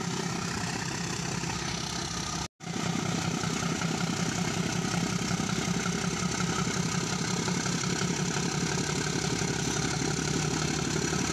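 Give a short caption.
ALCO diesel locomotive engine working hard under load as it hauls a train, a loud, steady rhythmic throb of exhaust beats, while the locomotive pours out black smoke.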